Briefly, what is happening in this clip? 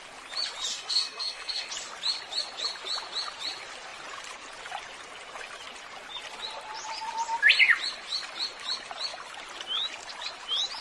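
Birds chirping and trilling over a steady hiss.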